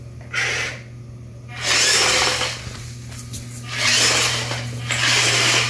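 Small R-series astromech toy droid driving on a hardwood floor, its drive motors giving a steady low hum. Several short breathy hissing bursts, each about half a second to a second long, come over the hum.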